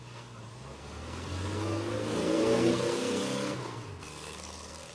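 A motor vehicle's engine swelling as it passes by. It is loudest about two and a half seconds in, then drops in pitch and fades.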